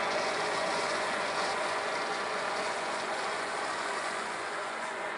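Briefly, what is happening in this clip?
Dyson cylinder vacuum cleaner running, a steady motor whine over a rush of suction, as its red hose nozzle sucks dry red lentils up off a rug. The sound eases off slightly as the nozzle is lifted.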